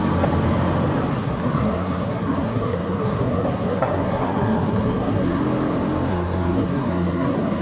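A steady low mechanical hum with a rumble under it, unchanging throughout.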